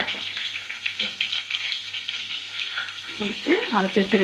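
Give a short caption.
Hot oil sizzling with a fine, steady crackle in a stainless steel pot as curry leaves and spice powder fry in it: the tempering for a green mango pickle.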